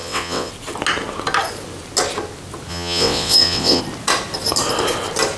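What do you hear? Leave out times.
Irregular small metallic clicks, taps and scrapes of a tool working worn-out brake pads loose from a scooter's rear disc brake caliper.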